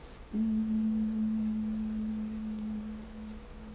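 A single pure tone, about the A below middle C, sounded once to give the choir its starting pitch: it starts suddenly about half a second in, holds steady, then fades away near the end.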